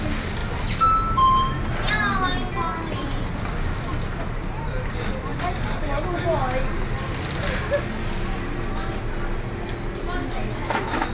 Zhongshan Rd., East Dist., Chiayi City - Checkout
in the Convenience stores, Sony PCM D50 + Soundman OKM II